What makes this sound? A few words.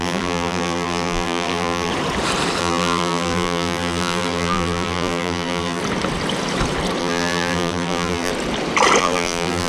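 ambience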